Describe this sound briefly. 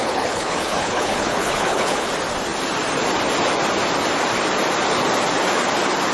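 Ocean waves washing in.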